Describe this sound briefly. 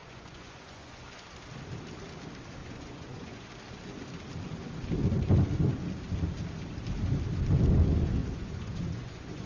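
Rain and thunder ambience track.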